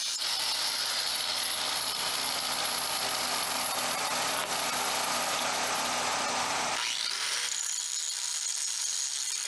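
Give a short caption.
Electric angle grinder grinding a thermite weld of a rail bond down smooth against the steel rail, a steady whine with the noise of the disc on metal.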